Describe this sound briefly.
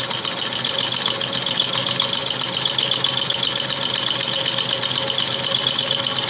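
Robart model Stirling hot-air engine, heated by an alcohol lamp, running after a hand start: a steady rhythmic clicking of its pistons and linkage that gradually speeds up and grows louder as it comes up to speed.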